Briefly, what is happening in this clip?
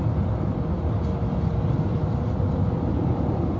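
Freight train of open-top cars rolling past, a steady rumble of steel wheels on rail with a faint steady hum over it.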